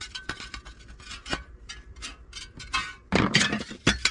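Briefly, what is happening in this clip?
Fan motor parts, screws and hand tools clinking and knocking on a metal workbench tray while window fan motors are taken apart, with scattered sharp impacts.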